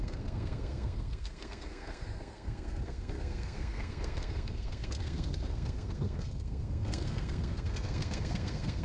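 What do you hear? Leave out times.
Mountain bike descending a dirt and gravel trail at speed: wind buffeting the rider-mounted camera mic in a heavy rumble, mixed with tyre roll and the rattle of the bike over rough ground. A few brief lulls break the noise.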